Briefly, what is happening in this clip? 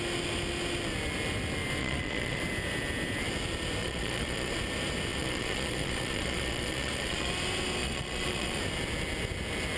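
Electric motor and propeller of a foam FPV model airplane, heard through the onboard camera under heavy wind rush, its whine stepping up and down in pitch with the throttle.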